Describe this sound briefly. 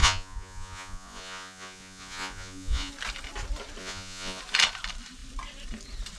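A steady hiss with irregular knocks and scrapes.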